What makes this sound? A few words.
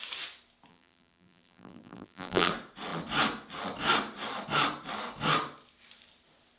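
hand saw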